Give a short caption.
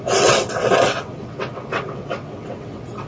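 Close-miked eating sounds: wet chewing clicks from mouthfuls of noodle soup.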